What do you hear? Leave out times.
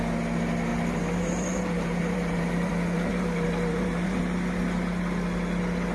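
Case backhoe loader's diesel engine running steadily as the boom and bucket swing and dig, with a wavering whine and high-pitched squeals that come and go.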